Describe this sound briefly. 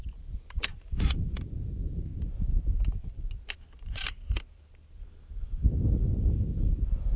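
Wind buffeting the microphone.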